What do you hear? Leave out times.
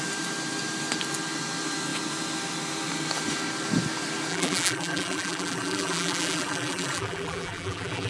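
Otter pup squeaking a few times in short, high chirps over a steady low hum.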